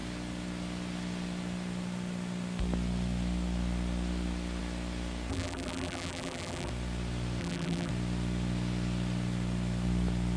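Steady hiss with a low electrical hum and buzz, the background noise of an old camcorder tape. About two seconds in, the low hum shifts abruptly and grows louder.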